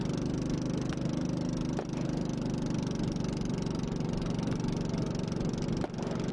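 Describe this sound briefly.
Boat engine running steadily, with a few brief knocks.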